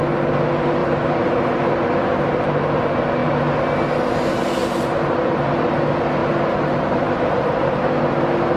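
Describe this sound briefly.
Class 91 electric locomotive at close range with its traction equipment and blowers running.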